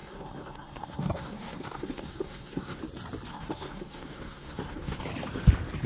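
Steady outdoor hiss with scattered light crackles and knocks, like footsteps and movement on dry grass, with a sharper thump about five and a half seconds in.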